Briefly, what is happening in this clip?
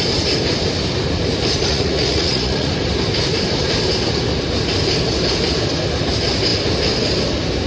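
Freight train wagons rolling steadily past over a level crossing: a continuous heavy rumble with the clickety-clack of wheels over the rail joints.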